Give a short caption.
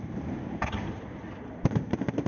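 Aerial firework shells bursting.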